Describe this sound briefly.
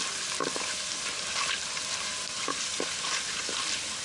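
Hot oil sizzling in a clay pot, tempering mustard seeds, dal and dried red chillies, with scattered crackling pops.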